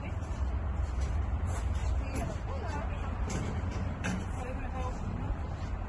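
Knocks and clanks of a heavy wheeled piece of equipment being pushed up into the back of a van, a few sharp knocks standing out over a steady low rumble.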